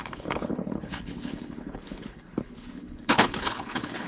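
Footsteps crunching in snow, a string of short irregular crunches, with a brief louder burst of sound a little over three seconds in.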